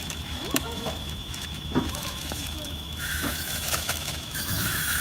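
Wood campfire burning in a block fire pit, crackling faintly with a few sharp pops, over a faint steady high-pitched tone.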